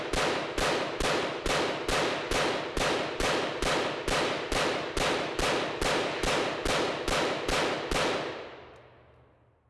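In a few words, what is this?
rifle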